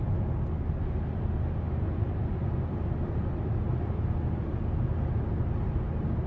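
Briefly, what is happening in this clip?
Steady in-cabin driving noise of an Opel Insignia's 2.0-litre A20DTH diesel car cruising at about 90 km/h on the motorway: a low, even engine and tyre rumble. The engine is running with its diesel particulate filter mid-regeneration.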